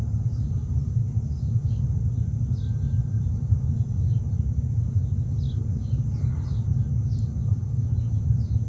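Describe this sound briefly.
A steady low rumble with faint bird chirps over it.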